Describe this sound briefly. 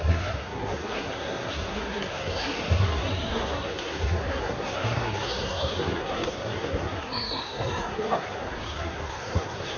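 Table tennis rallies in a sports hall: the ball clicking sharply off the bats and table again and again, with short high shoe squeaks and low thumps of footwork on the hall floor. Indistinct chatter and play from other tables carry through the hall.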